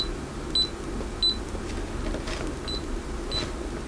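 KAIWEETS KM601 multimeter beeping in non-contact voltage detection mode: faint, short, high beeps about every two-thirds of a second, with a pause midway, signalling that it senses a live (hot) wire.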